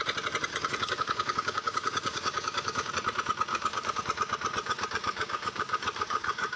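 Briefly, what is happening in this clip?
A single-cylinder diesel generator engine running with its exhaust fed through a large loudspeaker horn, giving a fast, even chugging.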